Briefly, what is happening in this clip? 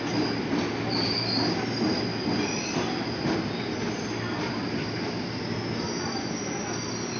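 Electric commuter train running into the platform and braking, with a steady rumble and rattle of wheels on rail.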